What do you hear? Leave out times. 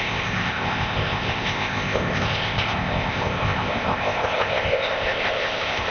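A long freight train rolling past, a steady rumble and clatter of freight car wheels on the rails.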